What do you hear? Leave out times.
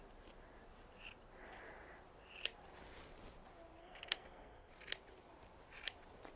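A sheep's-wool mulch mat being handled and cut for planting holes.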